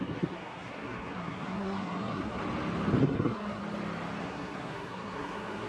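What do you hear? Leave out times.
CC 201 diesel-electric locomotive's engine running steadily as it hauls a passenger train slowly along the station track.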